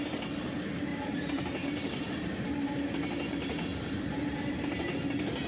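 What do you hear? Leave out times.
Norfolk Southern freight train's tank cars and a flat car rolling past, steel wheels on rail making a steady rumble with a clickety-clack and a constant low hum.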